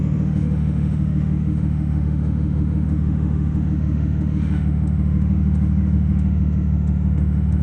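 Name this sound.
car engine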